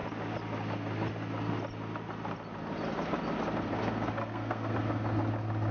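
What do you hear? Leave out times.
Caterpillar crawler bulldozer's diesel engine running with a steady low drone as the dozer works the dirt.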